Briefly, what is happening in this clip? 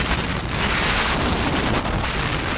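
Wind buffeting the microphone on a big-block Chevy–powered jet boat running at speed, with the engine and rushing water beneath as a steady low rumble that swells now and then.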